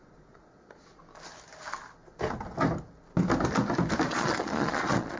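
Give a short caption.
Plastic parts bags crinkling and rustling in a cardboard box as a kit is packed away, with a plastic car body shell handled and laid on top. A few short rustles come first.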